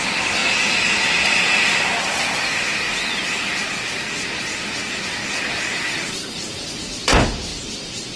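A cabin door slamming shut once with a sharp bang about three-quarters of the way through. Before it there is a steady high-pitched hiss that fades out shortly before the bang.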